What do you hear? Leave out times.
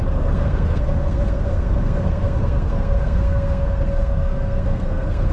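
Volvo semi-truck running steadily at road speed: a continuous low engine drone with a steady hum and a constant haze of tyre and road noise, no change in pace.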